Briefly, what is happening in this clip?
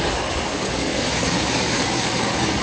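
A 1929 Lionel standard gauge coal train running on its metal track: a steady electric-motor hum and rolling rumble.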